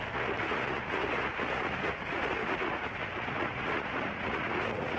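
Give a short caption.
Wind buffeting and road noise on the camera's microphone from a vehicle travelling at road speed.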